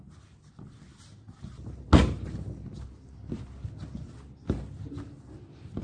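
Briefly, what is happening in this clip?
Hands kneading chhena against a stainless steel plate: soft pressing and rubbing with a few knocks of the plate.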